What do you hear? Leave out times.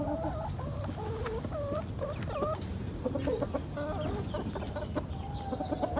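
Chickens clucking in short, scattered rising and falling notes, with a few light clicks among them.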